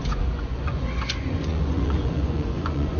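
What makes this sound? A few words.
hand tools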